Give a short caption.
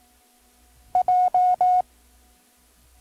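Morse code practice tone from an ARRL training cassette.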